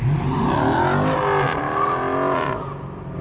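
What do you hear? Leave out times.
Cars accelerating away one after another past the camera, each engine note climbing through the gears and dropping at the shifts, with louder passes that rise and fall in pitch as the cars go by.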